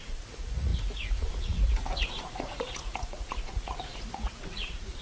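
Small birds chirping, short falling chirps every second or so, with a couple of low rumbles about a half and one and a half seconds in.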